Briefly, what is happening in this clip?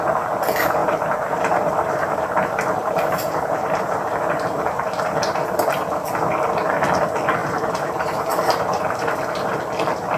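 Rice and water simmering in a pot, bubbling steadily, with a few light clinks of a steel spoon against a steel bowl and the pot as ragi flour is spooned in.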